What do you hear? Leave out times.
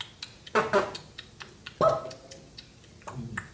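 A string of sharp pops and clicks, many with a brief pitched ring.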